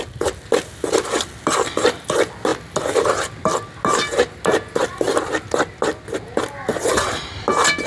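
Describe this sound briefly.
Wooden spoon stirring thick ground tamarind chutney in a metal bowl, knocking and scraping against the metal.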